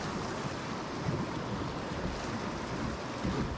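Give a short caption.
River water rushing over shoals and riffles around a kayak, with wind buffeting the microphone.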